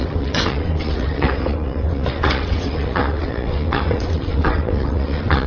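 Hydraulic mini stepper working under steady stepping: a faint, regular click or knock from the pedals with each step, a little more than one a second, over a low steady hum.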